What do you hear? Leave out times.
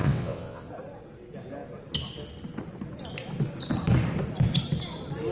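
Basketball bouncing on a wooden sports-hall floor during live play, with sharp irregular thuds among indistinct shouting and talk from players and spectators, all echoing in the large hall.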